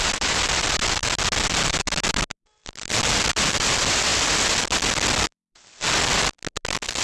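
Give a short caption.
Loud, steady static hiss from an analog FPV video link's audio channel, cutting out abruptly for a moment several times.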